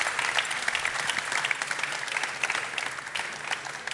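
Audience applauding, with many hands clapping; the applause thins out and dies away near the end.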